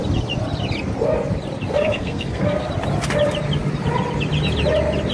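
Chicks peeping in quick runs of short falling chirps, over a chicken clucking low at a steady pace. Two sharp clicks, one about halfway and one near the end.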